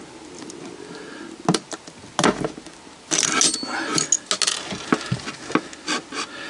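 Self-adjusting automatic wire stripper worked on the cores of a mains cable, with a series of sharp clicks and snaps as its jaws grip and strip the insulation and the tool is handled.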